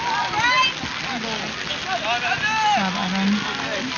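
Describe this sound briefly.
Scattered, indistinct calls and shouts from players and spectators across a soccer field, over a steady hiss of rain.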